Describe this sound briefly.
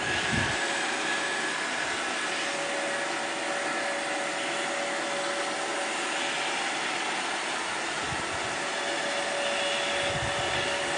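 iRobot Roomba robot vacuum running as it drives to its charging dock. Its motor and brushes make a steady whirring hiss with a constant whine.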